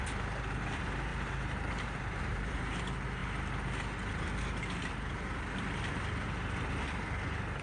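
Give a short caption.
John Deere tractor engine running under load while pulling a John Deere 214T small square baler that is baling hay, with scattered clicks and knocks from the baler.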